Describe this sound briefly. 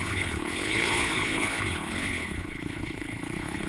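Dirt bike engine revving up and down over and over as the rider works the throttle on a rough trail, with knocks and clatter from the bike over the bumps.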